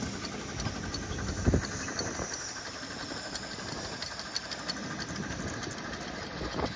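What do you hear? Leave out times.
Tinkerbell-class 7.25 inch gauge miniature steam locomotive running with its passenger cars, steam hissing over the rumble of the train, with wind noise on the microphone.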